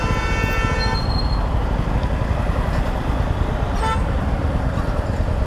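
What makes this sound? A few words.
vehicle horn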